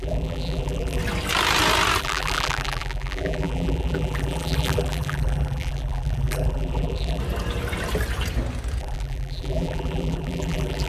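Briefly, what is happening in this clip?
Electrolux Turbo Economia 6 kg top-loading washing machine agitating its wash.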